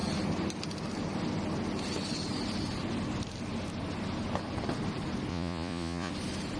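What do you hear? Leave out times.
A steady low mechanical hum runs throughout.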